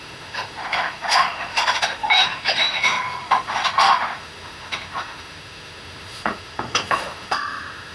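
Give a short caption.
Oil sizzling steadily around French fries frying in a pan.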